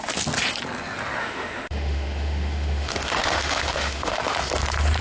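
A car tyre slowly crushing small wrapped cone snacks, with crackling and popping. Then a tyre crushes a clear plastic tray of muffins: a dense run of plastic cracks and crunches about three seconds in, over a low steady hum.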